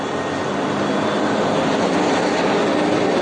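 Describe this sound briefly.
SNCF BB 22200 electric locomotive and its train of TER passenger coaches running past.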